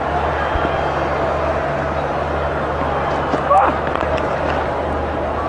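A cricket bat strikes the ball once with a sharp crack about three and a half seconds in, over the steady hum of a stadium. A short shout comes just before it.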